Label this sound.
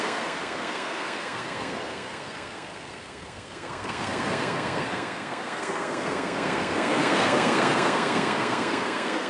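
ocean waves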